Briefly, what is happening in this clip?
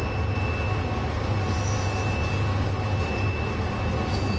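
Cab of a 060-EA electric locomotive running with a passenger train: a steady low hum over rumbling wheel and rail noise.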